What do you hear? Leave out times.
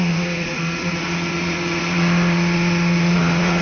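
Praga R1T race car's engine heard from inside the cockpit at race pace.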